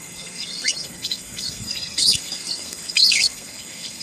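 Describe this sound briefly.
Wild duck calls.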